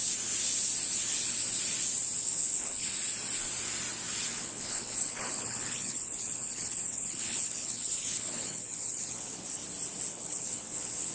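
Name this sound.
spray gun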